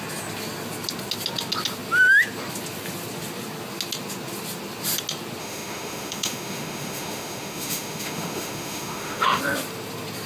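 Seven-week-old puppy giving a short, high, rising whine about two and a half seconds in, with a second brief cry near the end. Scattered light clicks and rustles come from its moving about.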